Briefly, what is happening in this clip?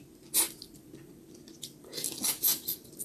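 Close-up eating sounds: whole shrimp shells cracked and peeled by hand, and chewing. Scattered short crackles and clicks.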